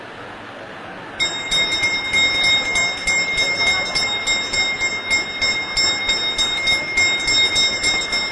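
Puja hand bell (ghanta) rung continuously, starting about a second in, its clapper striking at a quick, even rate of about four strokes a second with a steady high ring. Before that there is only a faint hiss.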